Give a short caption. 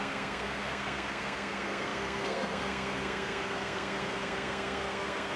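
Electric hydraulic power pack running with a steady hum as it drives the tilt cylinder of a hydraulic scissor lift table, the platform tilting up under power.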